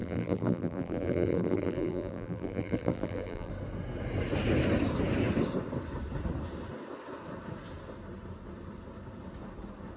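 Commuter train passing close by. A horn blast cuts off in the first half-second, followed by steel wheels clattering and clicking over the rails as the coaches go by. The EMD F40PH-2CAT diesel locomotive pushing at the rear passes about four to five seconds in, the loudest part, and then the sound fades as the train moves away.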